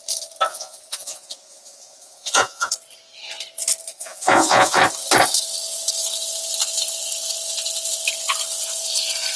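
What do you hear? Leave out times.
Eggs knocked against a frying pan and cracked in.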